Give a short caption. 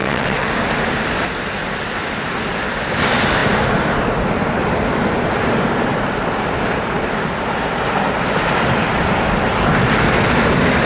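Waves on a choppy sea breaking and washing in a continuous wash of surf that swells louder a few times.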